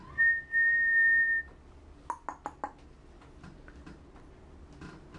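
One steady, high whistled note held for just over a second. It is followed by four quick, sharp clicks with a slight ring.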